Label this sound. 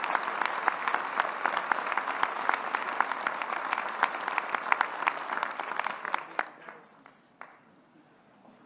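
applause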